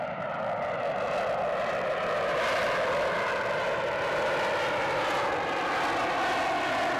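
F-35B Lightning II's single F135 turbofan in flight: a steady jet roar whose tone slowly sweeps and phases as the jet moves. The high hiss brightens about two and a half seconds in.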